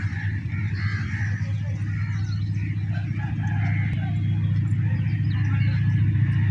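Low, steady rumble of a distant diesel locomotive approaching, growing slowly louder. Birds call and chirp over it.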